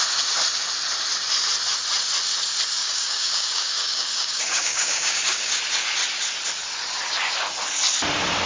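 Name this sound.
air blow gun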